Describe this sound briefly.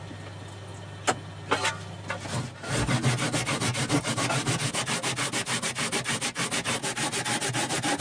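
A saw cutting through a green tree branch held in a vise, with fast, even strokes in two long runs separated by a short pause. A few sharp knocks come between and after the runs.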